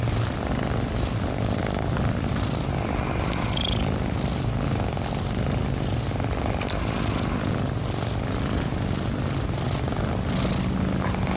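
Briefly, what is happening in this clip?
Two five-month-old kittens purring steadily right at the microphone, a faint low continuous rumble, with occasional small rustles and clicks of movement.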